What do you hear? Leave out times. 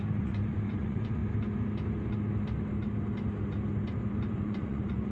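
Steady engine and road drone of a heavy vehicle heard from inside its cab while driving.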